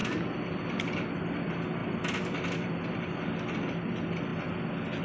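Folded cardboard gift box being opened and unfolded by hand: a few short clicks and crinkles of the card, over a steady low background hum.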